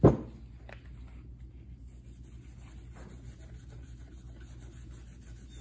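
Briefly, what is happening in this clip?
Gloved hands rubbing and handling a metal brake caliper on a workbench.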